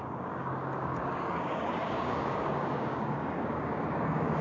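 A motor vehicle drawing nearer, its engine hum and rushing road noise growing steadily louder.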